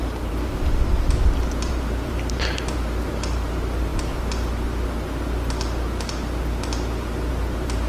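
Computer mouse clicking: a scattered series of sharp, light clicks, with a few low thumps about half a second in, over a steady low hum.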